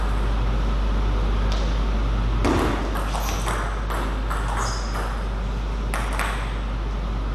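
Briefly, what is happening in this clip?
Table tennis ball clicking off the bats and table in short rallies, in groups of quick clicks with pauses between points, over a steady low hum.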